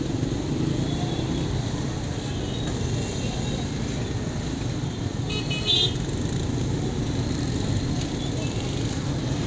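Motorcycle engine running at low speed in dense street traffic of motorcycles and cars, with a horn tooting twice in quick succession about five and a half seconds in.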